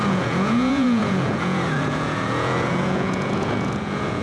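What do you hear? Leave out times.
Yamaha R3's 321 cc parallel-twin engine running under way.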